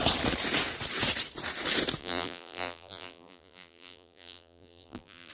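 Footsteps crunching in snow, a dense run of crunches for about three seconds that then thins to a few faint ones, with a sharp click about four and a half seconds in.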